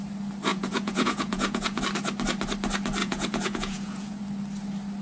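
Coloured pencil scratching on drawing paper in fast back-and-forth shading strokes, about nine a second. The strokes stop a little before four seconds in.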